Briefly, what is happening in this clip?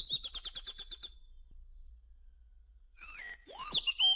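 Madagascar magpie-robin singing.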